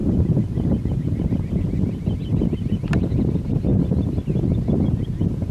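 Wind buffeting the microphone on an open shore, an uneven low rumble that rises and falls in gusts. Faint, rapid high-pitched chirping runs in the background, and there is one sharp click about three seconds in.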